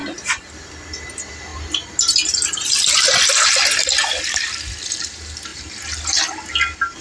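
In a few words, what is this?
pouring liquid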